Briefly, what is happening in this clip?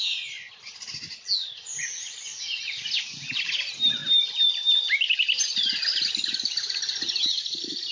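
European bee-eaters calling.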